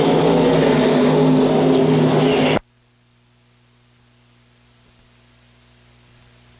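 A pack of dirt-track stock cars racing by, their engines swelling louder, then cut off abruptly about two and a half seconds in, leaving only a faint steady hum.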